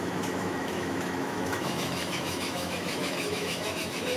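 A knife scraping and cutting a fish on a wooden chopping block, in rapid repeated strokes from about two seconds in, over a steady low hum and background noise.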